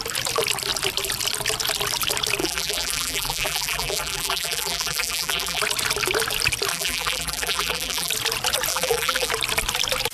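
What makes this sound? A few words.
water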